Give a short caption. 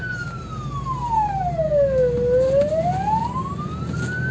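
Fire engine's wail siren.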